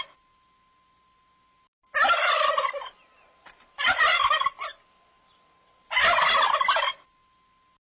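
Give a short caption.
Domestic turkey toms gobbling.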